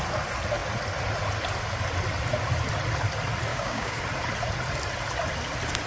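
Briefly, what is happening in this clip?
Shallow creek running over rocks and flat stones: a steady, even rush of water.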